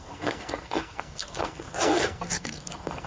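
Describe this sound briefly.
Two people eating a meal of rice, pork and chicken gizzard by hand: wet chewing and biting with irregular sharp mouth clicks and smacks.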